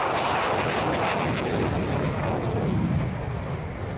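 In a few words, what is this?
jet engine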